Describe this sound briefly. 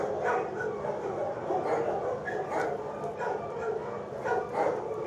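Many shelter dogs barking at once in a kennel block, a dense and unbroken run of overlapping barks.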